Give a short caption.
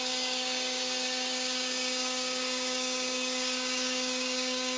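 A CNC mill's end mill side-cutting the edge of a cast iron plate.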